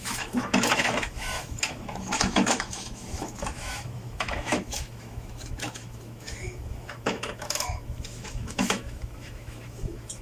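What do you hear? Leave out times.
HP Smart Tank 515 inkjet printer at work on a colour copy.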